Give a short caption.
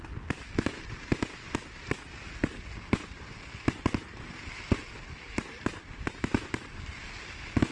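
Fireworks display: three separate heavy bangs of bursting shells with a rolling tail.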